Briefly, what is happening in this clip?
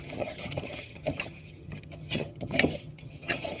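A spoon scraping and clicking around a plastic mixing bowl in quick, irregular strokes, stirring icing sugar just wetted with a little water into a stiff, crumbly paste.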